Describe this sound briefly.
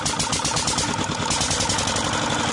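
Single-cylinder Petter diesel engine just started.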